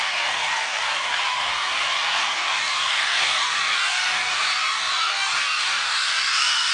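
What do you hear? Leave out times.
Outro of a dark techno track: a steady hiss of filtered noise with faint high tones gliding slowly upward, swelling gradually louder.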